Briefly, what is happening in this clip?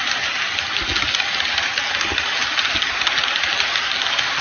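Model train running on its track.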